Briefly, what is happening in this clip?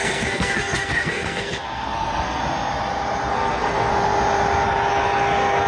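Built-in electric pump of an Aerobed air mattress running steadily, inflating the bed.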